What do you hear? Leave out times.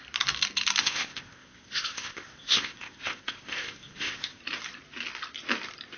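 Close-miked eating sounds: chewing and crunching of crispy roast pig (lechon) skin, heard as an irregular run of sharp crackly crunches.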